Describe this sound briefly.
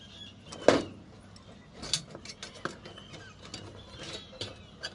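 Electric hand drill running in three short bursts, drilling into a corrugated metal roof sheet; the first burst carries a rising whine as the motor spins up. Between the bursts come several sharp single clanks of metal on the roof.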